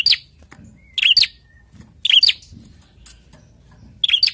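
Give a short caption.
A prenjak (tailorbird) calling.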